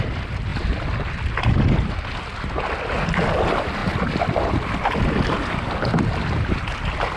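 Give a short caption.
Wind buffeting the microphone in uneven gusts, with water splashing and sloshing around a kayak as it is paddled.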